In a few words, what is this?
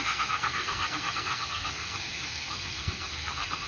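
dog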